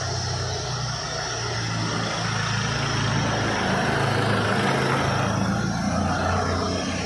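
A motor vehicle's engine running steadily with a low hum, swelling a little about four seconds in and then easing off.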